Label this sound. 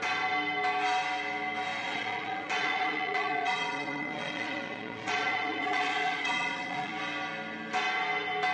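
church bell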